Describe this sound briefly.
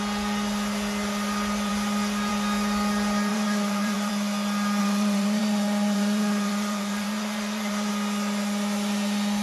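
Electric random orbital sander with an 80-grit disc running against a car door's painted steel panel, a steady motor hum. It is cutting through the paint and its gloss down toward bare metal, preparing the dent for body filler.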